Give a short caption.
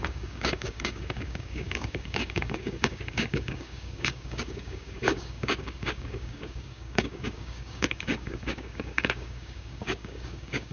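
Fountain pen nib scratching and tapping faintly on paper while writing, a run of light, irregular strokes.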